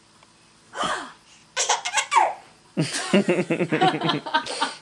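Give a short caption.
A baby giggling and a woman laughing along, in several bursts.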